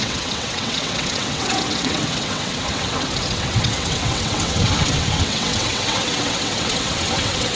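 Heavy rain falling steadily, with a thick stream of rainwater pouring from a drain outlet close by.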